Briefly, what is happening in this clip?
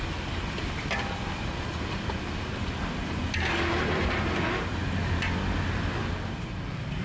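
Metal spatula scraping and stirring a thick, bubbling soybean-paste mixture in a large metal wok.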